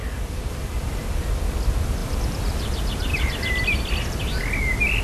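Steady low wind noise outdoors, with a small songbird singing one short phrase, a quick run of high notes and chirps, from about two and a half seconds in to about five and a half.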